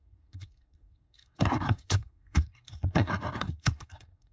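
Tech Deck fingerboard being ridden on a cardboard box: a quiet start, then several sharp clacks as the board hits the surface, followed by a short stretch of scraping and one more clack.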